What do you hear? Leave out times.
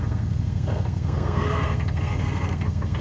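Xplorer diesel railcar's underfloor engine running with a steady low throb, heard from inside the passenger cabin as the train moves.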